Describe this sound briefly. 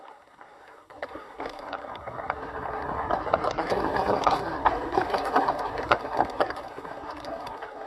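Mountain bike ridden fast on a dirt forest trail: tyre noise with the bike rattling and clattering over roots and rough ground.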